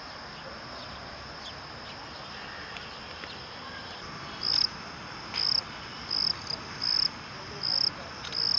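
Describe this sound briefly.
Insects droning steadily in a high, thin tone.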